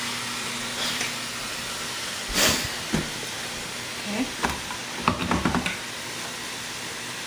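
Chicken pieces sizzling steadily in hot oil in a pot, with a sharp knock about two and a half seconds in and a run of clatters around five to six seconds as the blender jar is handled and set down on its base.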